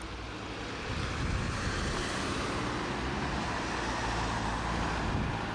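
Road traffic: a car passing on the road, louder from about a second in.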